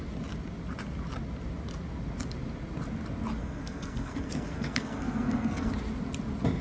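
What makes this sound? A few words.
road traffic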